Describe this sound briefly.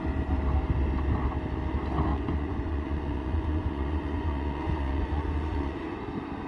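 Komatsu hydraulic excavator's diesel engine running steadily under load, with a steady hydraulic hum, as the machine works on a truck's flatbed.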